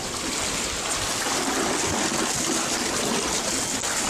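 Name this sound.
sea water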